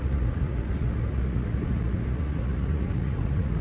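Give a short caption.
Jet airliner's turbofan engines and rushing air heard inside the cabin, a steady drone with a low hum, on the descent to landing.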